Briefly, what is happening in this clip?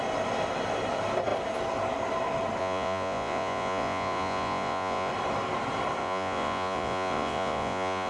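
1973 Stock Underground train's DC traction motors whining steadily while running, heard from inside the car.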